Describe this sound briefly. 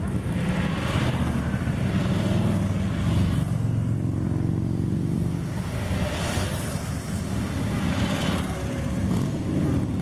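A string of cruiser motorcycles riding past one after another, their engines running steadily, the sound swelling and fading as each one goes by.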